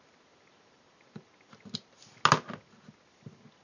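A few faint clicks and taps from a craft knife and a paper-covered cube block being handled, starting about a second in, after a moment of quiet room tone.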